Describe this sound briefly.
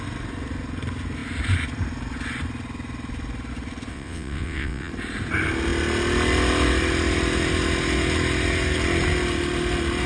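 Yamaha TW200's single-cylinder four-stroke engine running while riding a sandy dirt trail.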